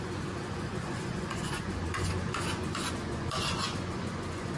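Metal spoon scraping and knocking against a stainless steel pot as thick custard is scraped out, with a run of sharp clinks in the middle.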